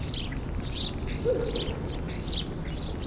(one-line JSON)
{"title": "Imsouane, Maroc - Birds in Imsouane", "date": "2020-12-27 12:06:00", "description": "Birds in Imsouane, Zoom H6", "latitude": "30.85", "longitude": "-9.82", "altitude": "32", "timezone": "Africa/Casablanca"}